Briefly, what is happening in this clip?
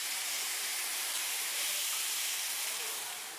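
Steady sizzling hiss from a hibachi griddle with flames burning on it.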